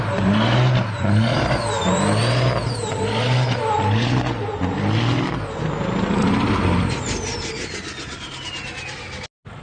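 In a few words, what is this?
truck engine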